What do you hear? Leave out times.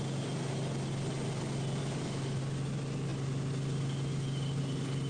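Helicopter in flight heard from inside the cabin: a steady engine and rotor drone with a strong low hum and a constant hiss.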